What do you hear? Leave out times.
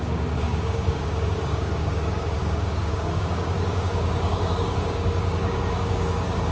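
Diesel engine of a Kubota DC-70 combine harvester running steadily under load as the tracked machine climbs a muddy field bank.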